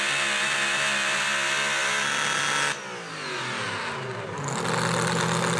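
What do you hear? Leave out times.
Supercharged engine of a super modified 4WD pulling truck at full throttle through open exhaust stacks, pulling the sled at high revs.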